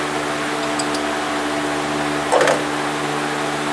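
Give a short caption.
Wrench work on the A/C compressor mounting bolts.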